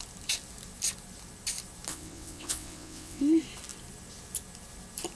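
A person eating from a mouthful: a string of short, sharp crunches and mouth clicks spaced irregularly, with a brief hummed "mm" about halfway through.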